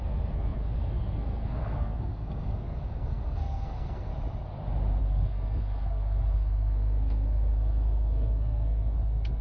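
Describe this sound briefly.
MAN TGX 470 truck's six-cylinder diesel engine and road noise heard from inside the cab while driving: a steady low rumble that dips briefly a few times.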